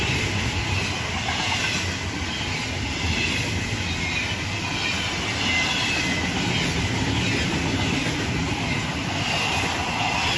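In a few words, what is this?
freight train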